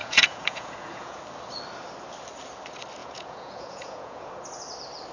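A small bird singing short, quickly falling trills, twice near the end, over a steady background hiss. A few sharp clicks just under half a second in are the loudest sounds.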